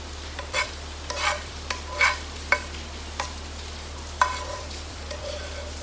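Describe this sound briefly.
A metal spoon scraping and clinking against a metal frying pan as rice is scooped out of it: about a dozen short scrapes and taps, some ringing briefly.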